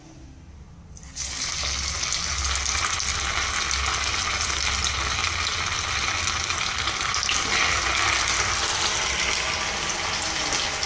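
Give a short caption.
Rava-coated sardines deep-frying in hot oil.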